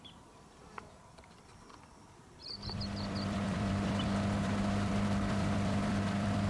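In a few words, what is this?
outboard motor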